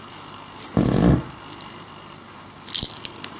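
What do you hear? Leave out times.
Handling noise from a liteXpress Mini-Palm 101 LED flashlight and its split-ring keyring being turned in the fingers: irregular sharp metallic clicks and light taps.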